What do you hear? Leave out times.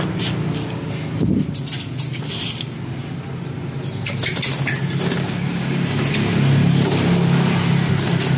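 A caged white-rumped shama flapping its wings and giving short chirps.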